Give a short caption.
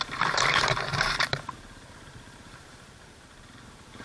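Leafy branches scraping and rustling against the dirt bike and its camera as it pushes through brush.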